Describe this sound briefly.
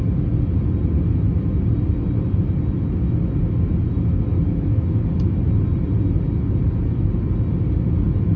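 Steady low rumble of an Airbus A321neo's jet engines and rushing air, heard inside the passenger cabin as the airliner climbs after takeoff.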